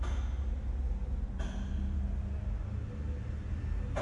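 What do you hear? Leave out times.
Steady low rumble with a faint hum, broken by a few light clicks.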